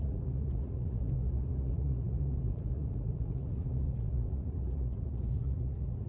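Steady low rumble of a vehicle driving, heard from inside the cabin: road and engine drone with a constant low hum.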